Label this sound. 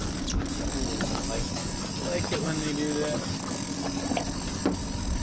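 boat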